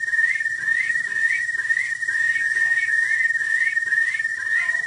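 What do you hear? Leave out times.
Human vocal imitation of spring peeper frogs.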